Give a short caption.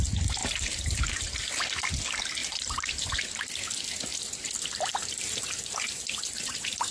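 Oil trickling and dripping steadily from a jute sack squeezed in a traditional wooden lever press, falling into a pit and a metal bowl below.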